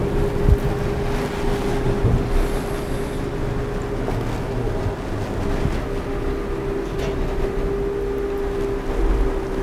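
A steady machine hum with even background noise and a few faint clicks.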